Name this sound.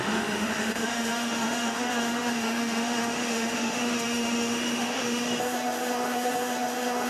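blender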